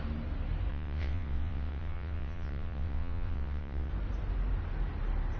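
Steady low background rumble, with a few faint, short high squeaks over it.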